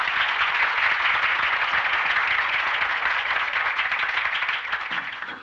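Audience applauding on a 1930s film soundtrack, a steady dense patter of many hands that dies away near the end.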